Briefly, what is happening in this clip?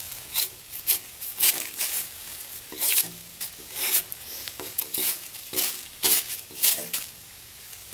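Drawknife peeling bark off a freshly felled log.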